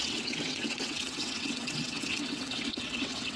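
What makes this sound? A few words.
water tap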